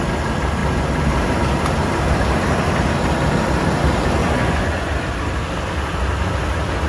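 2014 Toyota 4Runner's 4.0-litre V6 idling steadily, heard from beneath the vehicle.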